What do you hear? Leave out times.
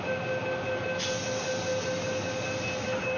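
MTR Island Line M-Train electric multiple unit running between stations, a steady rumble of wheels and car.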